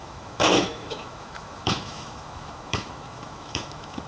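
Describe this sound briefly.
A basketball hitting hard ground, a few sharp knocks.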